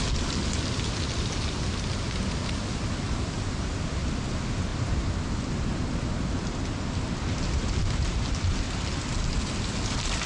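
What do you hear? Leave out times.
Storm wind and rain, the wind buffeting the microphone with a steady low rumble.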